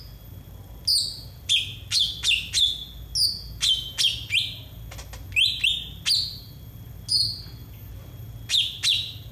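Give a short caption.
Brown-throated sunbird (konin) calling.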